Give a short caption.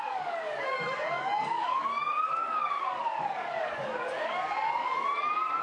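Vehicle siren wailing.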